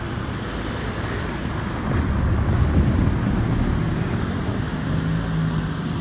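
Road traffic: a motor vehicle passing, its engine and tyre noise swelling about two seconds in, then a low steady engine hum near the end.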